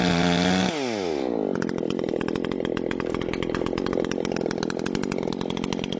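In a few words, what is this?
chainsaw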